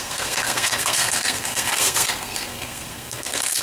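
Small paperboard product box being opened by hand: light scraping and a quick run of small clicks as the flap is worked open, thinning out after about two seconds, with a few faint clicks near the end as the bottle comes out.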